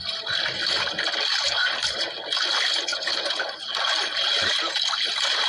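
Sea water lapping and trickling around a small outrigger boat.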